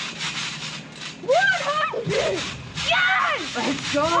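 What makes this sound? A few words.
trampoline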